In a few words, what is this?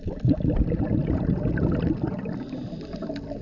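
water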